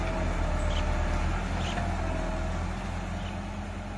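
Tractor engine running steadily while a tractor-mounted backhoe digs sand, fading out near the end.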